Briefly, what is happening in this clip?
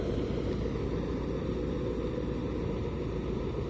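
Kubota MU 5502 tractor's four-cylinder diesel engine running steadily under load as it pulls a rotary tiller through wet paddy mud.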